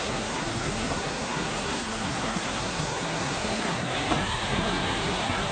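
Mountain valley stream rushing over rocks, a steady loud rush of water; its hiss changes slightly about four seconds in.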